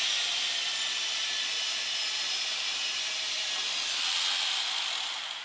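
Electric motor of a portable telescopic lifter running as it winds the mast up under load: a steady whirring whine that starts abruptly and fades away near the end.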